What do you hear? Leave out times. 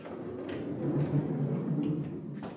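Knocks and clatters in a workshop.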